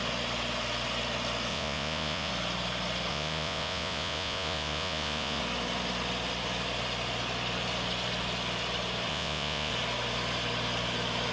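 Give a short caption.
New Holland 8080 combine harvester's engine running steadily, close by, while the machine works through deep, sticky paddy mud.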